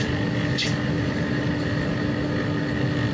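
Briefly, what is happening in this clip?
Hot steel axe head being water-quenched to harden it: the water hisses steadily while the blade is swished in the trough with tongs.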